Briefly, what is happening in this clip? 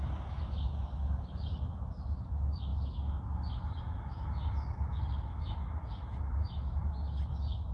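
Small birds chirping in a quick, continuous stream of short notes.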